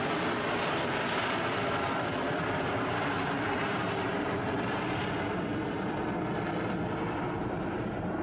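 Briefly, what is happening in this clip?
McDonnell Douglas MD-83's Pratt & Whitney JT8D-219 turbofans at climb power just after takeoff. A loud, steady jet roar whose tones slowly glide down and back up as the aircraft climbs away.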